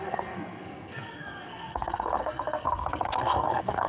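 Indistinct voices talking, quieter about a second in and louder and busier in the second half.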